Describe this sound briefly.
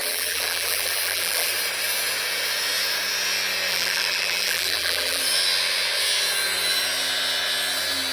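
Electric angle grinder with a cutting disc cutting into the steel casing of a safe: a loud, steady grinding with a high motor whine.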